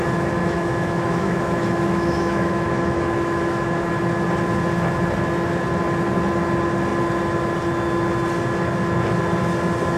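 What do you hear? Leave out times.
Twin-tower cement mixing plant running while loading lorries.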